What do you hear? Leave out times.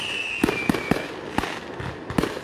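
Fireworks display: a dense, continuous run of sharp bangs and crackling from aerial shells and ground fountains.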